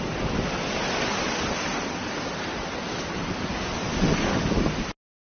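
Atlantic surf washing over shoreline rocks, a steady rushing noise with wind on the microphone. It cuts off abruptly near the end.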